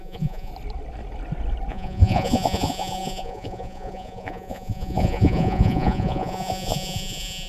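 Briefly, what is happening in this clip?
A scuba diver breathing through a regulator underwater.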